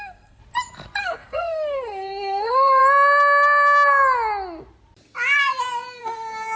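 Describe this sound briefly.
A husky-type puppy howling.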